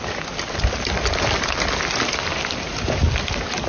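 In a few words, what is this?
hail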